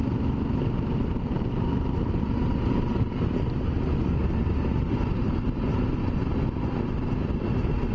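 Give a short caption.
Yamaha Super Ténéré 1200's parallel-twin engine running at a steady cruise under way, with a continuous rush of wind and road noise.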